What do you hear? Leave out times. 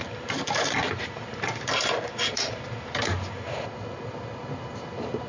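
Scattered sharp clicks and taps of hands-on work: a small screwdriver, the wire landing-gear legs and a 3D-printed plastic fuselage knocking together on a workbench.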